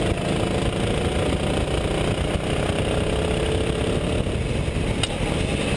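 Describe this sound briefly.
Go-kart engine heard on board, running hard through a lap, its pitch rising and falling repeatedly as the kart accelerates out of corners and lifts off for the next one.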